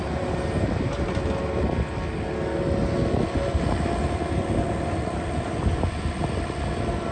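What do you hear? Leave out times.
Yanmar ViO mini excavator's diesel engine running under hydraulic load with a steady whine as the boom lifts and swings a bucket of soil.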